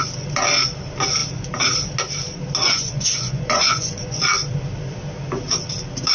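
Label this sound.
spoon and pan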